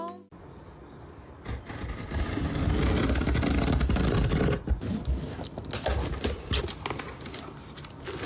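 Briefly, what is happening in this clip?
Bubble wrap and plastic packaging crinkling and tearing as a parcel is unwrapped by hand, with many sharp crackles and clicks.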